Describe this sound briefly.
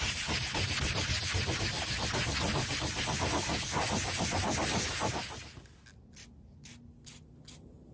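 Short bursts of spraying on a wet fibreglass rudder blade.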